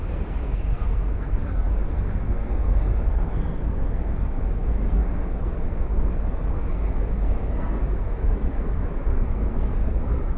Holiday, Sitting under the bridge, Sunny mild weather, Birds singing, Traffic Sound, Binaural recordings, Zoom H4n+ Soundman OKM II
Taipei City, Taiwan